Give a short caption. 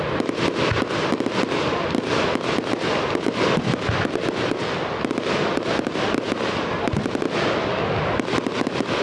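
Aerial fireworks display.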